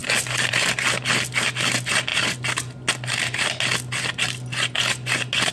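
Stainless steel pepper mill twisted by hand, grinding black peppercorns in quick, repeated crunching turns, with a short pause about halfway through.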